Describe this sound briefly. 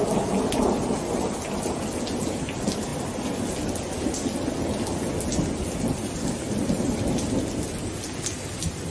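Steady rain falling on a hard wet surface, with scattered drop ticks, under rolling thunder.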